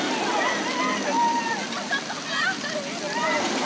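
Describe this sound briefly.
Straddle roller coaster trains rushing past on the track.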